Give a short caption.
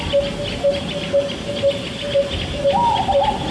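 Outdoor wildlife ambience.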